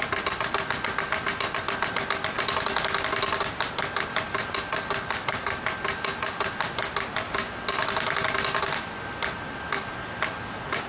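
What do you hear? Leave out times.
Electromechanical relays on an 8-channel relay module clicking on and off in sequence as the CNC controller switches its outputs. The clicking keeps changing speed as the controller's inputs are triggered.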